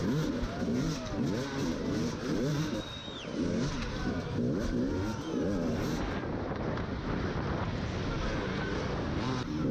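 Enduro dirt-bike engine revving hard in quick repeated bursts, its pitch rising and falling with each blip of the throttle as the bike is ridden over obstacles.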